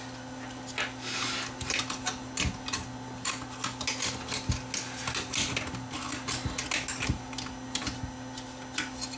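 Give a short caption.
Irregular small clicks and taps of the Technics RS-M275 cassette deck's plastic and metal parts being handled and fitted during reassembly, with a few louder knocks among them, over a faint steady hum.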